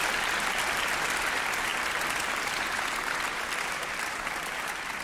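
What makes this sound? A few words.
applause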